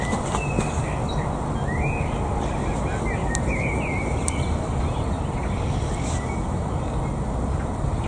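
Small birds chirping in short gliding calls, mostly in the first half, over a steady low rush of breeze. A couple of faint ticks partway through.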